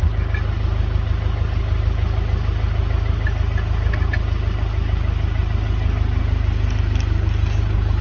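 Case International 845 XL tractor's diesel engine idling steadily, with a few light clicks near the end.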